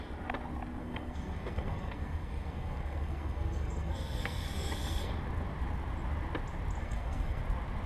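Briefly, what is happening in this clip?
Steady low rumble of travel along a tarmac path.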